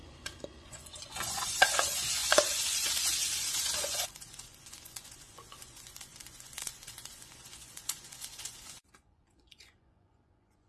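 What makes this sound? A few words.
frying pan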